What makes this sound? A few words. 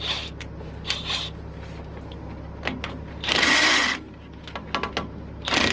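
power tool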